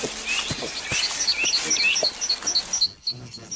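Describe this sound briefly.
Wild boar piglets rooting through dry leaf litter.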